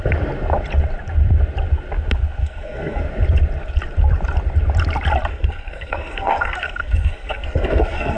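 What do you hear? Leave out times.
Water gurgling and sloshing around a camera held underwater.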